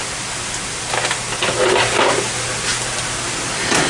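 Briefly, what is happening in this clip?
A handful of separate knocks and clunks, as from tools or metal parts being handled at a metal lathe, over a faint steady low hum.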